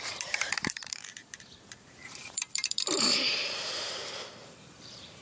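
Aerosol spray paint can handled: a quick run of sharp metallic clicks and clinks, then about three seconds in a short hiss of spray that fades out over about a second and a half.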